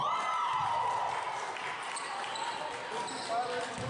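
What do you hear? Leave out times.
Basketball game on a hardwood gym floor: the ball bouncing as it is dribbled, sneakers squeaking in quick short squeals, and players' indistinct shouts, all in the reverberant space of a large gym.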